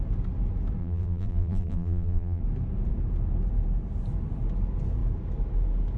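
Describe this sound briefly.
Car being driven along a road: a steady, low rumble of engine and tyre noise with a faint even engine hum, and scattered faint ticks.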